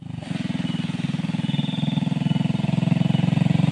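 Motorcycle engine running with a steady, even beat, growing gradually louder as it approaches.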